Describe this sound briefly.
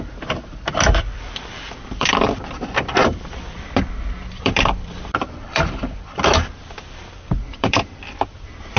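Plastic dashboard trim being pried off with a plastic trim tool: scattered sharp clicks and snaps of the retaining clips letting go.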